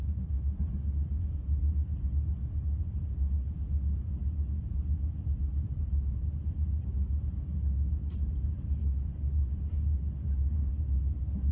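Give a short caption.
Steady low rumble of a moving train heard from inside the carriage, with a few faint clicks.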